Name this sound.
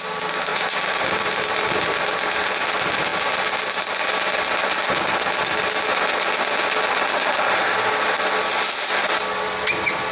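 welding arc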